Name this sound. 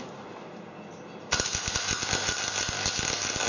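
MIG welder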